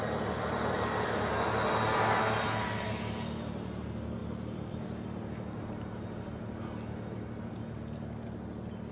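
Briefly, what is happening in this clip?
Steady low engine hum.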